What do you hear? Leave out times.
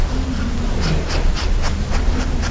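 Damp sponge rubbed over a carved leather-hard clay pot: faint, soft scratchy rubbing with small irregular ticks.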